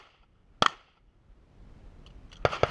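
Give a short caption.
A pistol fired in quick strings of two to several shots, with short pauses between strings, through a practical-shooting stage.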